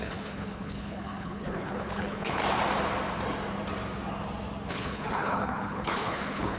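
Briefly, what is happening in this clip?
Badminton rally.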